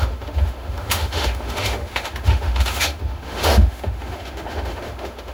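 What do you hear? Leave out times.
Packaging being handled: a clear plastic tray and a cardboard box crinkling and rustling, with irregular clicks and knocks.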